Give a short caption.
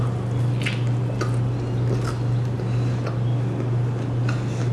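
Close-miked chewing of a Popeyes spicy fried chicken sandwich, heard as scattered short mouth clicks and smacks over a steady low hum.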